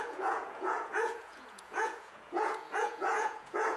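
Dog barking, about nine barks in irregular bursts with a short pause about a third of the way in.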